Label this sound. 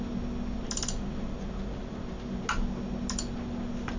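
computer mouse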